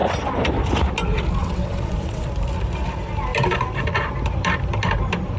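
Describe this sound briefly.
Kitchen handling sounds at an open electric sandwich maker.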